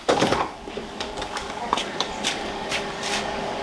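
A door being opened to step outside: a loud knock-and-swing sound about a third of a second in, then a few short clicks and knocks over a steady low hum.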